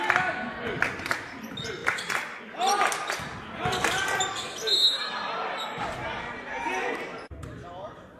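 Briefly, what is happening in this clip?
Live gym sound at a basketball game: a basketball bouncing on the hardwood court again and again, with voices of players and spectators calling out, echoing in the large hall.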